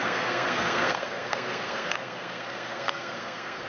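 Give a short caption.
Ford F-750's diesel engine running with the PTO driving the hydraulics of the Lift-All aerial boom while the boom is moved.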